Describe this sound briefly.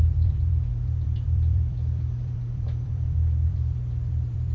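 A steady low electrical hum, with a few faint ticks and light scratches from an alcohol marker's tip colouring on paper.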